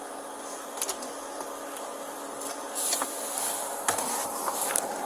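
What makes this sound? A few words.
machine hum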